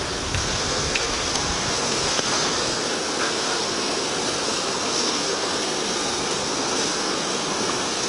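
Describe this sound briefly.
Steady rushing noise of rain and wind.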